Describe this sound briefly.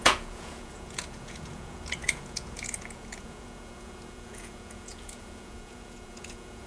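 An egg cracked on the rim of a glass bowl.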